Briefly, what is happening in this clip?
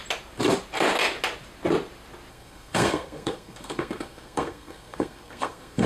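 Handling of a hardshell guitar case with metal latches: an irregular series of sharp clicks and knocks as the latches are worked and the case is shifted.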